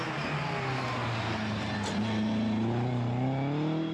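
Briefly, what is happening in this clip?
Rally car engine under load, not yet in view.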